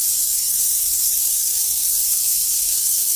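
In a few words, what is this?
hiss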